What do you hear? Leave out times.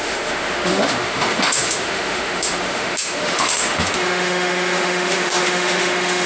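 Metal blade and gloved hands working candy slabs on a work table: scattered knocks, clicks and scrapes.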